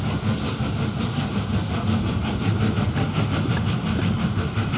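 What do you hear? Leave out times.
Narrow-gauge steam locomotive pulling away, its exhaust chuffing in a steady rhythm that quickens as it gathers speed. A continuous hiss of steam comes from the open cylinder drain cocks.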